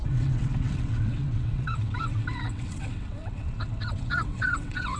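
Wheaten terrier puppy whimpering, a string of short high whines and yips that starts about two seconds in, over a steady low hum.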